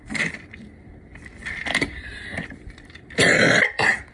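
A person coughing: a few short rough bursts, the loudest lasting about half a second about three and a half seconds in, with a couple of light clicks around it.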